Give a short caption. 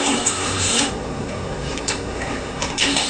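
Ducati ST4 electric fuel pump priming as the ignition key is cycled: clicks from the key switch and relay.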